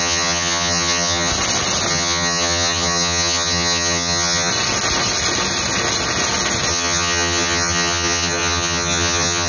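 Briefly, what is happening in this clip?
Robotic MIG welding arc burning steadily.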